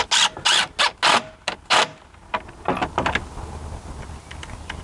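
Cordless DeWalt driver driving screws into a plastic railing bracket in a quick series of short trigger pulses, about three a second, stopping about two seconds in; a few lighter clicks and a short rattle follow around three seconds in.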